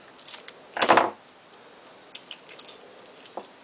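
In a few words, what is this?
scissors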